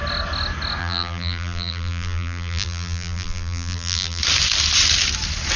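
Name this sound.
insect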